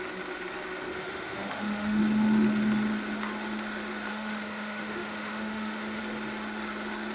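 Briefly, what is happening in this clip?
Vitamix blender running, puréeing roasted tomatoes and vegetables with plant milk and broth into soup. Louder for the first moment, it settles into a steady whir with a low hum.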